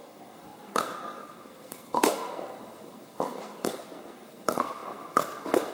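Paddles striking a hard plastic pickleball in a fast rally: sharp, hollow pops at uneven intervals, about eight of them with two close pairs, each ringing briefly in a large gym.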